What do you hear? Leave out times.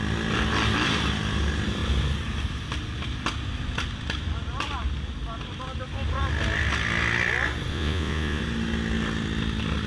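Motorcycle engine running as the bike is ridden through traffic, revving up and easing off.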